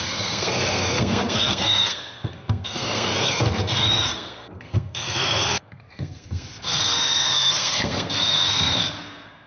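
Cordless drill boring up through the sheet metal of a car's floor tunnel, run in four bursts with short pauses between them. The motor's whine rises and drops as the trigger is squeezed and let go.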